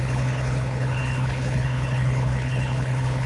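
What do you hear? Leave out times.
John Deere 35D compact excavator's diesel engine running steadily under load, with its alarm beeping at a regular pace.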